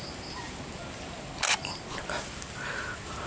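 A single camera shutter click about one and a half seconds in, over a faint outdoor background.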